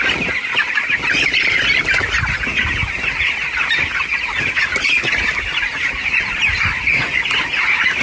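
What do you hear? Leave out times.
Continuous massed peeping and clucking of a large flock of broiler chickens, a dense steady chorus with louder single calls standing out now and then.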